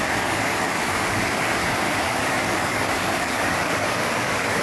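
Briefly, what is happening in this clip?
Mountain stream rushing steadily over rocks.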